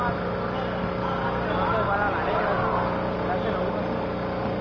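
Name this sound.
crowd voices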